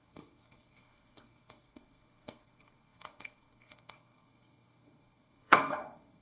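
Small clicks and taps of a plastic pump bottle being handled and its pump pressed, dispensing into a palm. Near the end, the bottle is set down on the sink counter with one sharp knock that rings briefly, the loudest sound.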